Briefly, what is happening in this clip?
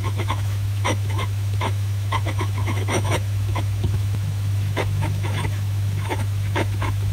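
Glass dip pen's glass nib scratching across paper as words are handwritten, in short strokes that come in quick clusters, over a steady low hum.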